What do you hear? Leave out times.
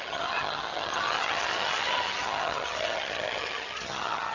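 A short burst of crowd noise cut off abruptly.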